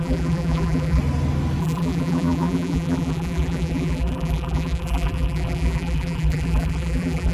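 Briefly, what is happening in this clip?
City transit buses idling and pulling along the curb, a steady low engine drone.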